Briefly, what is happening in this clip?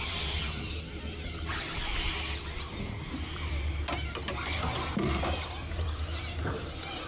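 Birds chirping in the background over a steady low rumble.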